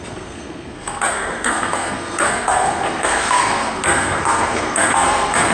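Table tennis ball clicking back and forth between bats and table in a fast doubles rally, two to three sharp hits a second, starting about half a second in.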